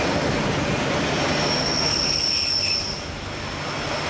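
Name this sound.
train horn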